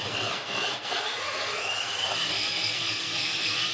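Cordless drill spinning a hole saw through a school bus's sheet-metal floor: a steady grinding with a high squeal from the teeth cutting the metal, dipping briefly about a second in.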